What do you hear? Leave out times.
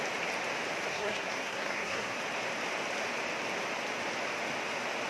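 Steady rain falling on leaves and wet ground: an even, unbroken hiss.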